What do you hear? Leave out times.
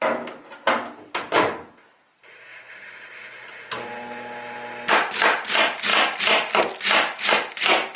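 Kitchen prep sounds.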